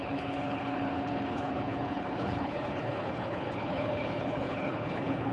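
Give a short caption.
Steady interior noise of a vehicle travelling at speed on a highway.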